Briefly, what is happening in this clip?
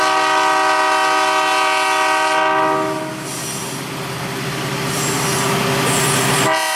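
Horn of Toledo, Peoria & Western diesel locomotive 4056 sounding a chord of several notes in two long blasts.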